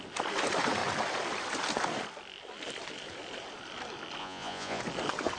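A loud rush of splashing, streaming water and flapping wet wings as a cormorant is swung aboard, lasting about two seconds. Then quieter dripping and small knocks around the basket. A steady, pulsing high-pitched chorus runs in the background.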